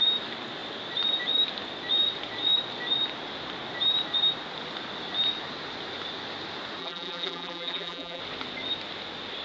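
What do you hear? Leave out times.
Outdoor ambience.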